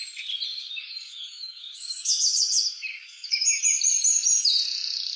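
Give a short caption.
Birds chirping and frogs croaking, many overlapping short high calls that come and go in bouts.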